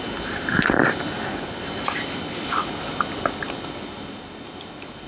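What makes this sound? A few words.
rustling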